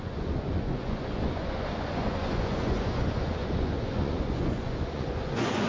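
Wind buffeting the microphone over rushing, breaking surf in a rough inlet. Near the end the sound switches abruptly to a steady motor drone with water rushing, from a center-console boat's outboard engine running past.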